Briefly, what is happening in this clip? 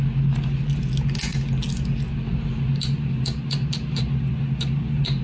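Small metal clicks and light rattles of a challenge lock's body and parts being handled and taken apart by hand, scattered irregularly throughout, over a steady low hum.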